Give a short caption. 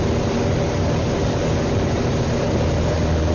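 A Jabiru LSA-55 light aircraft's engine and propeller, heard from inside the cockpit, droning steadily in flight.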